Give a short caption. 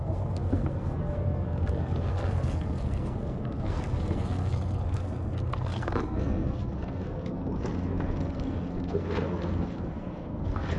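Kayak paddles dipping and splashing as an inflatable Sea Eagle tandem kayak is paddled.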